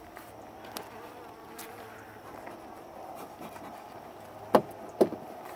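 Honeybees from an open hive buzzing steadily, with a few light clicks and two sharp knocks about half a second apart near the end.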